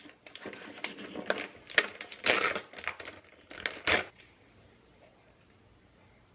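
Plastic bag of grated cheese crinkling and rustling in the hands as it is opened and tipped, a run of sharp crackles that stops a little over three and a half seconds in.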